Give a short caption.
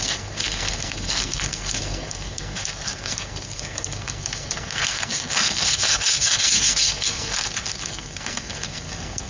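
A knife and tongs working foil-wrapped baked potatoes on a charcoal grill grate: aluminium foil crinkling and the blade scraping through.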